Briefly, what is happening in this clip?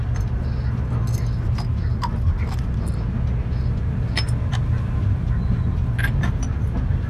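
Miniature brass pots clinking against each other and tapping down into a cardboard box: scattered light metallic clicks at irregular intervals over a steady low hum.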